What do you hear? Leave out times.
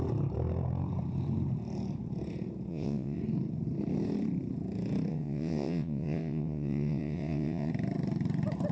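Dirt bike engine running close by.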